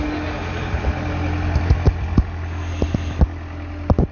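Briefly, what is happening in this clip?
Linde forklift running with a steady low engine hum as it drives.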